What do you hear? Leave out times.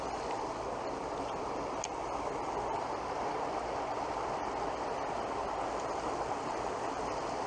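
Steady rush of water from a small waterfall spilling into a pond.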